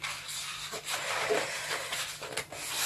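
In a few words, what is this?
book pages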